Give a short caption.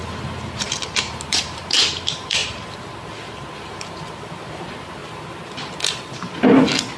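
Tender slek prich (Melientha suavis) shoots and leaves being snapped and stripped from their stems by hand over a plastic basket: a scatter of short, sharp little snaps and leaf rustles.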